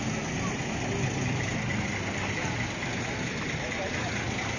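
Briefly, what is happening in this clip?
Diesel coach bus engine running at low speed as the bus manoeuvres.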